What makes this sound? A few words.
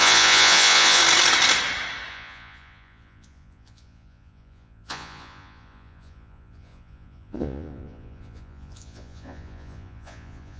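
power tool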